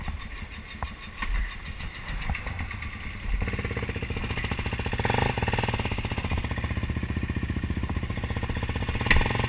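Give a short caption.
Dirt bike engine running at low revs.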